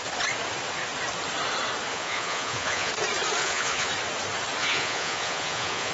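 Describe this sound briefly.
Australian magpies at a bird feeder, faint.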